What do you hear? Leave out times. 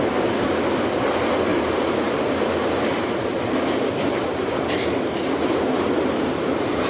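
Interior of a moving Soviet-built type E metro car: a loud steady rumble of wheels on rail and car body, with a thin high squeal that comes and goes.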